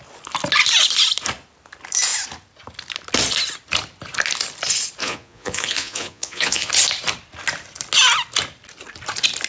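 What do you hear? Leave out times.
Hands squeezing and pulling apart purple slime packed with soft cubes.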